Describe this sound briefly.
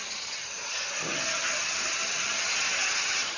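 Brushless motor spinning a small RC airplane propeller.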